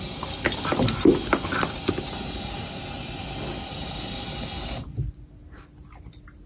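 Great Pyrenees puppy moving about on a tile floor: a brief cluster of clicks and small jingles about half a second in, like claws and collar tags. The sound then cuts out a little over four and a half seconds in.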